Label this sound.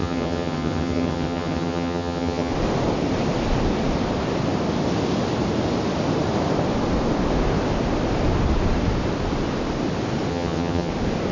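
surf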